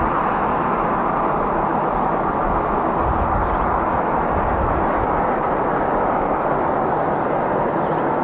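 A vehicle running steadily: a continuous rushing noise with a faint steady hum and a low rumble swelling briefly about three and a half seconds in.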